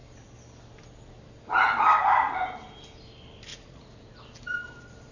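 A dog barking, a short run of barks lasting about a second, starting about one and a half seconds in.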